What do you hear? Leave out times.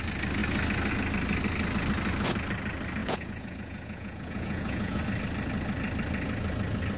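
Nissan LD20 2.0-litre naturally aspirated diesel engine running steadily at idle.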